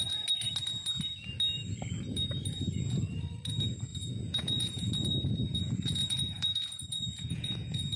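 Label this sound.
wind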